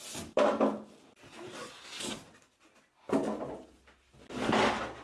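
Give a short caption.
Unpacking: a cardboard box being opened and pulled about, a clear plastic bag rustling and crinkling as it is stripped off an electric radiator heater, with a few sharp knocks and thumps as the parts are handled.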